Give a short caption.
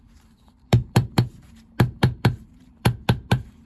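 Leather hammer with a round domed face tapping down the leather around a jacket's pocket opening.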